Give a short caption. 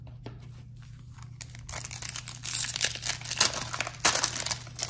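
A foil trading-card pack wrapper being torn open and crinkled.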